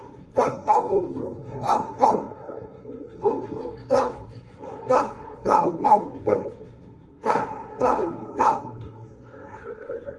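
Dogs in a shelter kennel block barking: about a dozen sharp barks in bursts of two or three, with a short pause before the last cluster. There is a brief whine near the end.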